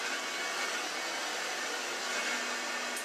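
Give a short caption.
Rebuilt Hoover Junior 1334-A upright vacuum cleaner running steadily as it is pushed back and forth over carpet, with a few brief louder surges along the way.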